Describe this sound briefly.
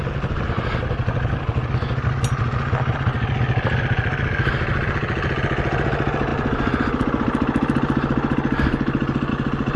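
KTM 350 EXC-F single-cylinder four-stroke dirt bike engine idling at standstill, with a steady low note.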